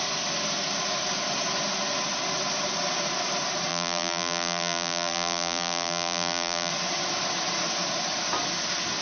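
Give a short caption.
GWR 2884-class 2-8-0 steam locomotive 3803 releasing a steady, unbroken hiss of steam while moving slowly, with no exhaust beats.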